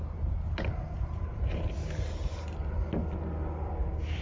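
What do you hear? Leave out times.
Aerosol spray paint cans being shaken, the mixing ball rattling in quick clicks, with a few short hisses of paint sprayed onto wood.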